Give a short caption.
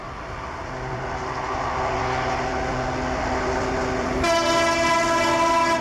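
Diesel locomotive's multi-tone horn sounding two long blasts over the rumble of an approaching train.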